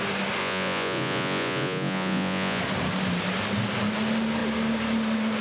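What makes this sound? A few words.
4x4 engine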